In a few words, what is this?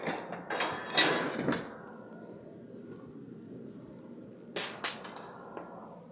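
knock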